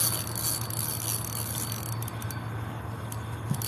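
Spinning rod and reel working a hooked bullhead: faint, irregular clicks and handling noise from the reel over a low hiss, the clicks thickening about halfway through.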